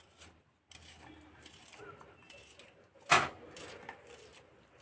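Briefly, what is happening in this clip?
Small kitchen knife cutting tomatoes over a steel bowl: scattered soft clicks and taps.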